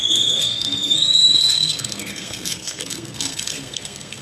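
A steady high whistle-like tone, rising slightly, that stops about two seconds in; under and after it, a puppy eating from a steel bowl, with small clicks and smacks of chewing and lapping.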